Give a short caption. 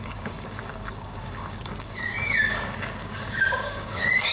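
Metal ladle scooping broth and noodles from a simmering stainless steel pot of soup, with liquid pouring and a few sharp clinks of the ladle against the pot.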